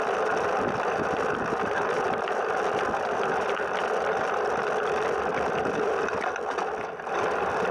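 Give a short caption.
Steady rushing noise of a bicycle being ridden along a paved cycle path, tyre roll and wind on the microphone, with occasional clicks and rattles.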